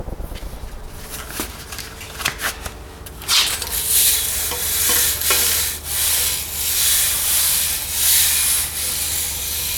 Soundscapes > Urban
Pieces of metal wrapped in plastic brushed against a concrete floor. Recorded with a Zoom h1n.